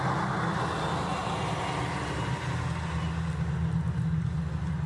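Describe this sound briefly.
Heavy snowplow trucks' engines running as they drive along pushing snow with their plow blades.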